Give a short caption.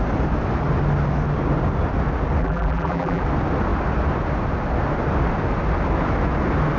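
Steady outdoor city background noise: a constant rumble like distant traffic, with a faint low hum that comes and goes.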